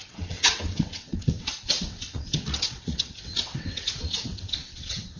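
A rabbit biting and chewing a cucumber slice held in a hand: an irregular run of small crunches and clicks, several a second.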